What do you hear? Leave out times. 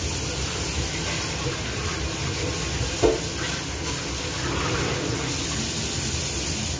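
Steady hissing noise from the stove area.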